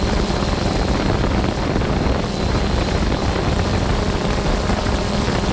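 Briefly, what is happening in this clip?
3DR Solo quadcopter's electric motors and propellers heard from its onboard camera in flight: a steady buzzing hum with a thin high whine above it, over a constant rushing noise. The hum's overtones shift a little as the drone manoeuvres.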